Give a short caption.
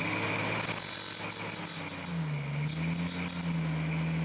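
Rock crawler buggy's engine revving up and falling back repeatedly as it works up a boulder ledge, with sharp knocks and scrapes from tyres and chassis on rock.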